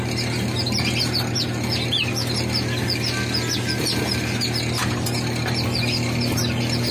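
Domestic canaries in a cage giving many short, high chirps in quick succession, over a steady low hum.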